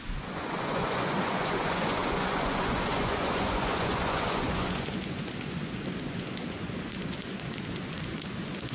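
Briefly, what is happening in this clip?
Steady rain falling in the forest.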